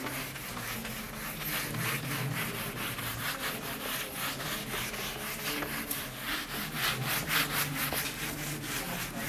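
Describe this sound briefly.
Whiteboard eraser rubbed rapidly back and forth across a whiteboard, a long run of scrubbing strokes wiping the board clean.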